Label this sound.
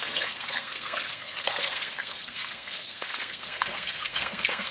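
running water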